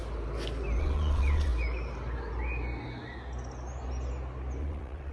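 A few short bird chirps over a low rumble, which is loudest about a second in.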